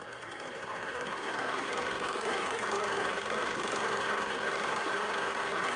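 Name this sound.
machine whir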